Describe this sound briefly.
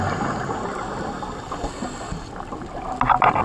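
Underwater ambience picked up through a camera housing: a steady rushing water noise.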